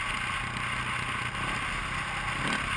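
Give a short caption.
KTM dirt bike engine running while riding a dirt trail, heard from a helmet-mounted camera with wind and tyre noise.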